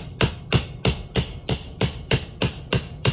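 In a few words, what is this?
hammer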